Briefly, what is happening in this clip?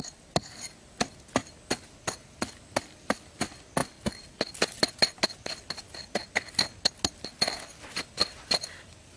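Short-handled hoe chopping into dry, hard dirt to dig a hole.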